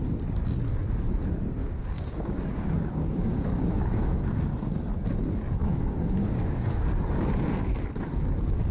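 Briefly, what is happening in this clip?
Wind buffeting the camera microphone, mixed with the rumble of 110 mm triskate wheels rolling over asphalt.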